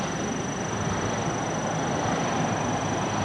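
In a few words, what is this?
ambient noise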